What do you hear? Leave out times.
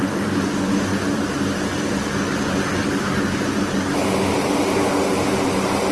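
MC-130J Commando II's four Rolls-Royce AE 2100 turboprop engines. A steady low drone is heard inside the cockpit.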